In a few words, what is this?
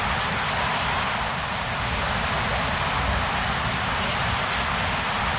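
wind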